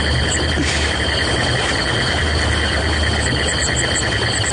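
Crickets and other insects chirring steadily in several high trilling tones, with a run of short, sharp high chirps repeating in the second half, over a low steady rumble.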